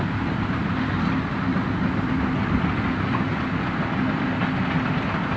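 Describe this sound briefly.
Class 50 diesel-electric locomotive, with its English Electric 16-cylinder engine, running steadily as it passes hauling coaches.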